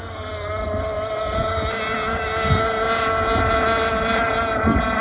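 Engine of a Bonzi Sports 47 Skater RC speedboat running at speed, a steady, slightly wavering drone that grows louder as the boat comes nearer. The note drops lower near the end. Wind rumbles on the microphone.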